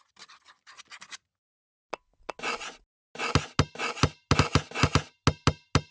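Pencil scratching on paper in short strokes, then a quick series of about a dozen sharp knocks as small balls bounce.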